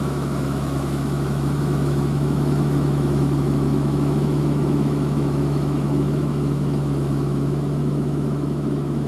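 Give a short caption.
Mahindra tractor's diesel engine running steadily under load while pulling its iron cage wheels through flooded paddy mud.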